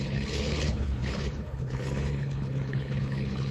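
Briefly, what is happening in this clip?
Antique farm tractor engine running steadily under heavy load as it pulls a weight-transfer sled, holding one even note.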